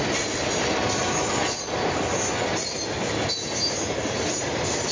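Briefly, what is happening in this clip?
Freight cars rolling past at track speed: a steady roar of steel wheels on rail with clicking over rail joints and some wheel squeal.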